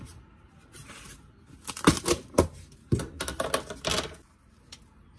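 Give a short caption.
Plastic food-storage container and its lid being handled, with sharp clicks and crackles as the lid is pressed on and pried off, and parchment paper rustling.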